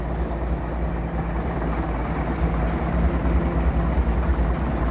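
Leyland six-cylinder diesel bus engines idling, a steady, even low rumble.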